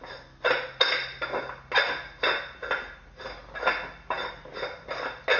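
Metal valve-protection cap on a nitrogen cylinder being unscrewed by hand, its threads and rim clinking metal on metal about twice a second, with a brief ringing near the end as it comes free.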